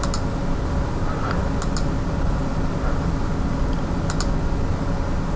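Computer mouse clicking: three quick double clicks, each a close pair of sharp ticks, spread over a few seconds, with a couple of fainter single clicks between them, over a faint steady low hum.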